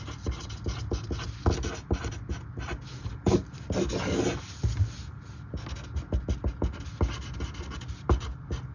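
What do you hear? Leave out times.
Felt-tip marker scratching across lined notebook paper in quick short strokes as words are written.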